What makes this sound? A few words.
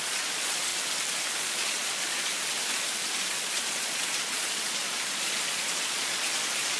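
rain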